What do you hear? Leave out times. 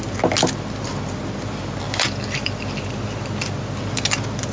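Handling of slime and its hard plastic lollipop-shaped container: about a dozen scattered sharp clicks and taps with softer crackle between them, as the container is opened and bead-filled slime is squeezed in the hands.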